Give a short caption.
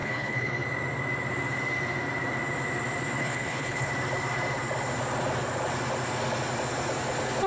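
Diesel-electric locomotives of a grain train approaching and running past at close range, engines running.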